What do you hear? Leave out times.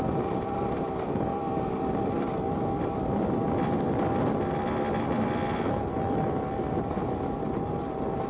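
Single-cylinder two-stroke engine of a Yamaha TZR / MBK X-Power motorcycle, bored out to 90 cc, running under way at a fairly steady engine speed, with wind noise on the microphone.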